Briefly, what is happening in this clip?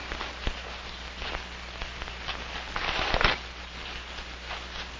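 Scattered, irregular crackles and ticks over a steady low hum.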